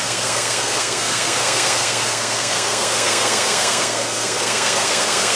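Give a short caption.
Water rushing past a moving boat and wind on the microphone, over the steady low drone of the boat's engine.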